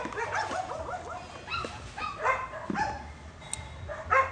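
Dogs barking and yelping in quick, repeated, overlapping calls.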